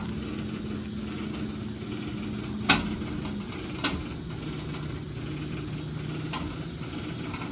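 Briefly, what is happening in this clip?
A vehicle engine running steadily at low speed.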